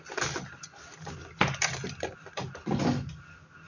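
Irregular handling noise: a few short rustles and light knocks as multimeter test probes and their leads are moved about over a circuit board, with the loudest cluster about one and a half seconds in.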